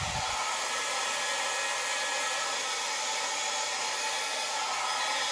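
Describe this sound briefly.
Handheld hair dryer running steadily at full blow, used to push wet acrylic paint across a canvas.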